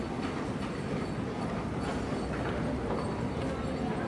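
Hitachi moving walkway running, a steady mechanical rumble with scattered faint clicks.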